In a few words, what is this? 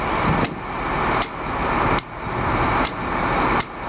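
hammer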